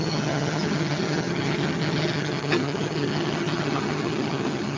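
An engine idling with a steady, even hum.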